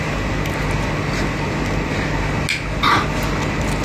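Eating sounds from chewing and sucking on a piece of shellfish in chili sauce: mostly a steady background hiss, with a sharp click about two and a half seconds in and a short mouth sound just after it.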